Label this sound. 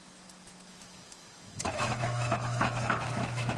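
cement mixer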